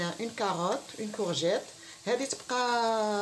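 A person talking throughout, drawing out one long held sound near the end. Under the voice, grated vegetables sizzle faintly as they fry in a pan and are stirred with a wooden spoon.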